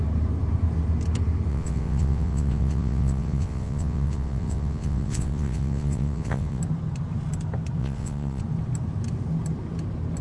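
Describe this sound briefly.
A car's engine and tyre noise heard from inside the cabin while driving, a steady low drone.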